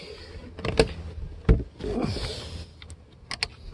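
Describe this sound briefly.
Wooden hive parts being handled as the feeder is moved: scattered light knocks and clicks, with a few brief rustles.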